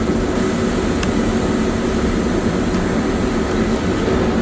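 Amsterdam metro train at the platform, giving a steady hum with a few faint whining tones.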